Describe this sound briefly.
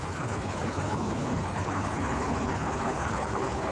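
Steady road traffic noise from vehicles crossing the bridge, a continuous wash of sound with no clear single event.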